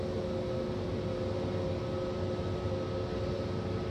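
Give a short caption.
Jet engines of a taxiing Airbus A320-family airliner at idle thrust: a steady rush with several faint whining tones held through it.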